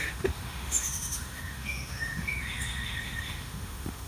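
Small birds chirping: a high trill about a second in, then a run of short chirps and brief rising notes, over a steady low background rumble.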